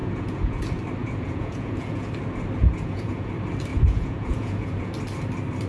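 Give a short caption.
Plastic mirror cube being turned by hand: scattered light clicks of its layers snapping round, with a few soft knocks over a steady background hiss.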